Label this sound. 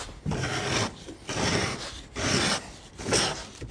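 slot-cutting gauge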